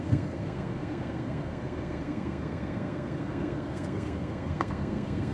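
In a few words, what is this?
outdoor ambience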